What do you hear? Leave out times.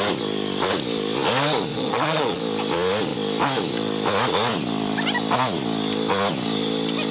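Dirt bike engine running close by.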